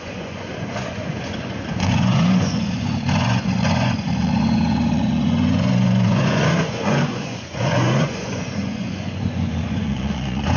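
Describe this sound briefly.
A rock bouncer's engine revving hard in repeated bursts, its pitch climbing and dropping as the throttle is worked up the hill, with a few sharp knocks in between.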